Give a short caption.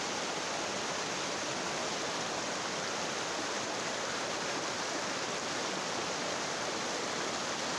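Mountain stream rushing over a rocky bed: a steady, unbroken rush of water.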